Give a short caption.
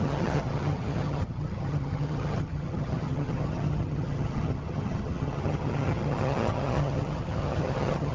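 Wind buffeting the microphone of a camera on a moving scooter rider, a steady loud rush.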